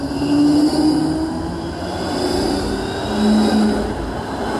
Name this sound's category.
Sound effects > Vehicles